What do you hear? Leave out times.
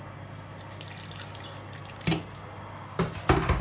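Water being poured into a pot of stewing meats, with light splashing and dripping over a steady low hum.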